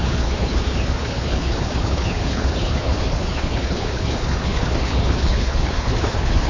thin brook seeping among the trees. (roland r-07)